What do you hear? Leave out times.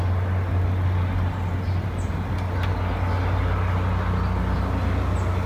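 Distant jet engines of a Boeing 787-9 at takeoff power: a steady low rumble that grows louder as the airliner rolls and lifts off.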